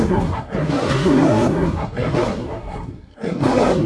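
A big cat roaring, several roars in a row with short breaks between them, the last one loud again near the end.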